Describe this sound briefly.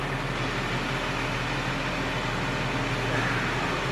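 Truck-mounted crane's engine running steadily as it works the boom setting roof trusses, a constant low drone.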